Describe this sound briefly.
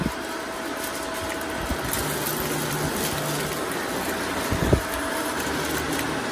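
Shark DuoClean upright vacuum running steadily with its brushroll on a rug, sucking up confetti and glitter, with a few sharp clicks and crackles as bits of debris are pulled in.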